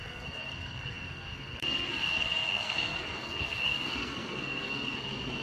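Aircraft engine noise at an airfield: a steady low rumble with an even, high-pitched whine over it. The sound changes abruptly about one and a half seconds in.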